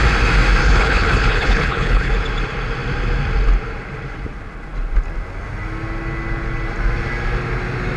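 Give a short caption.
Derestricted Peugeot Vivacity 50cc scooter running along the road, its engine mixed with rushing wind.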